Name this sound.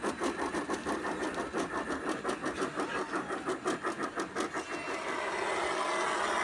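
model steam locomotive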